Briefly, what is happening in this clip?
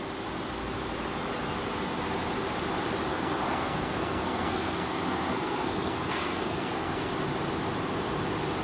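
Compressed air hissing in stop-start bursts from a tire inflator chuck on the valve stem as a tire is aired up, over a steady loud rush of background noise.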